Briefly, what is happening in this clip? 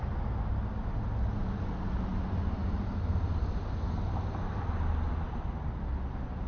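Steady city traffic on the riverside road: a continuous low rumble of car and van engines and tyres.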